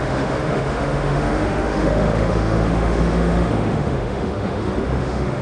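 Street ambience: a nearby vehicle engine idling as a steady low hum, under a constant hiss of traffic and wind.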